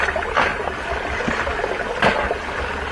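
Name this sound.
knocking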